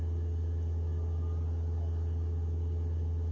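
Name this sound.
3D printer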